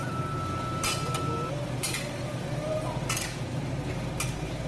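Metal spatula scraping and clinking against a steel kadai as chopped vegetables are stirred and turned, several strokes about a second apart, over a steady low hum.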